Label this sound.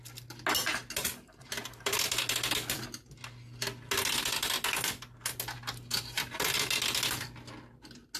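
coins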